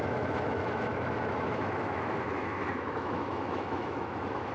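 T-55 tank on the move, its V-55 twelve-cylinder diesel engine running under load with the clatter of its steel tracks, slowly getting a little quieter.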